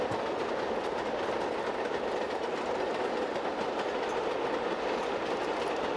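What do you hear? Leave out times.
Narrow-gauge train of small four-wheeled slate wagons rolling past on the rails with a steady rattling clickety-clack of wheels and loose wagons.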